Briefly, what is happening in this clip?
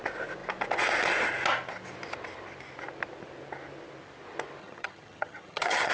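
Plastic View-Master viewer being handled: several short bursts of scraping and clicking as it is held and its advance lever is worked to change the reel picture.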